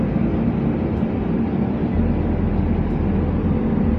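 Electric locomotive at the head of a passenger train, humming steadily, with a low drone that shifts in pitch a couple of times, over a hiss of background noise.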